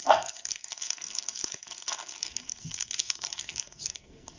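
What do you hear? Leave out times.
Foil Yu-Gi-Oh booster pack wrapper crinkling as it is torn open and the cards are pulled out, a dense run of small crackles.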